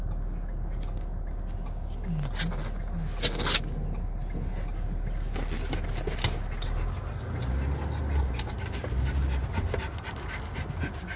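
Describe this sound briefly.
A dog panting in a moving car, over the steady low rumble of road and engine noise in the cabin.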